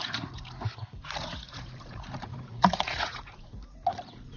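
A hooked peacock bass thrashing at the surface beside a kayak, throwing water in three splashing bursts about a second apart.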